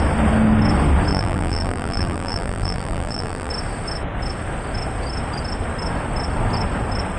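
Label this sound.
insects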